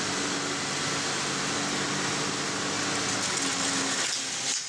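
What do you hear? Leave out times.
Excavator working a hydraulic demolition crusher: its diesel engine drones steadily while the jaws crunch through a concrete slab, with repeated sharp cracks and clattering as broken concrete and rubble fall.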